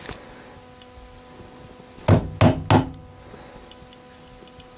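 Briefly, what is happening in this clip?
A magnetic upholstery tack hammer driving tacks through burlap into a wooden chair seat rail.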